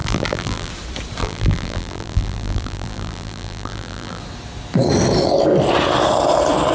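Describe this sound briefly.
Handling noise close to the microphone.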